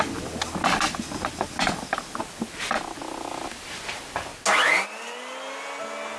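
A few knocks and rattles as wheat is tipped from a bowl into a Khryusha electric grain grinder. Near the end comes a short loud burst, then the grinder's motor whines up to speed and runs on with a steady hum, grinding the grain into coarse whole-grain flour.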